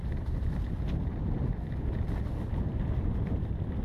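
Wind rushing over the microphone of a camera on a moving mountain bike, a steady low rumble, with a few faint clicks on top.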